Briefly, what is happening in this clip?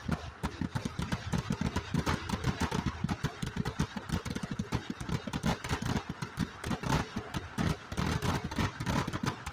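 Eeduvedi fireworks.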